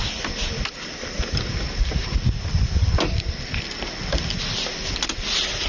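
Wind buffeting the microphone as a gusty low rumble, with a few sharp clicks and taps over it.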